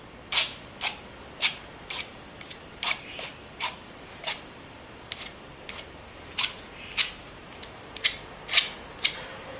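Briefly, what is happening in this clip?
Metal palette knife dabbing and tapping thick acrylic paint onto canvas.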